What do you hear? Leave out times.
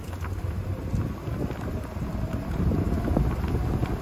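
Wind buffeting the microphone.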